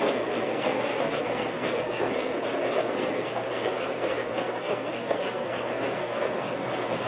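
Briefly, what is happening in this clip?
S gauge model freight train of American Flyer gondola cars rolling steadily along two-rail track: a continuous clatter of small metal wheels clicking over the rails.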